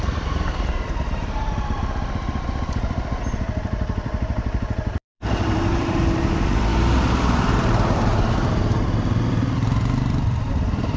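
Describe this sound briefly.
Honda CRF250 dirt bike's single-cylinder engine running steadily while being ridden.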